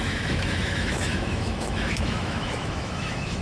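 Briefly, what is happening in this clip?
Ex-Norfolk Southern EMD GP60 diesel locomotive running with a steady low rumble as it moves a cut of covered hoppers at slow switching speed.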